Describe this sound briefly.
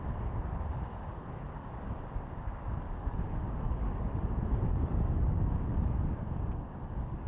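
Wind buffeting the microphone of a camera on a climbing balloon payload.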